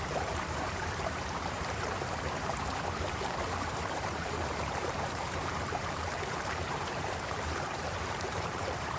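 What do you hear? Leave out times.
Mountain stream flowing, a steady, unbroken rush and babble of water.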